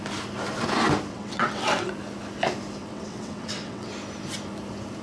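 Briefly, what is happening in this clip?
Kydex cheek piece being handled and fitted onto a rifle's buttstock: a handful of light plastic clicks and knocks.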